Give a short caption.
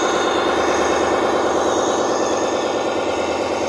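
RC model truck's sound unit playing a simulated diesel engine.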